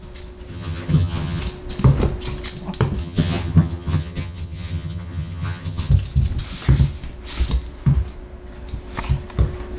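A dog dragging a pet bed with a small dog in it across the floor: irregular scuffing, rustling and soft knocks, over a faint steady hum.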